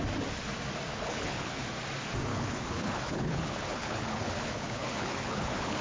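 Strong wind and rough sea around a sailing catamaran: a steady rushing noise with uneven low rumbling.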